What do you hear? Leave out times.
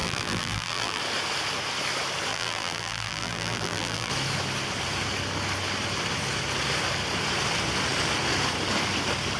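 Wind buffeting the microphone over rushing sea water.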